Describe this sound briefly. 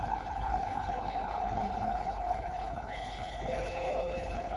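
Inside a moving SMRT C151B metro train: steady rumble of wheels and running gear with a strong whine that sinks slightly in pitch.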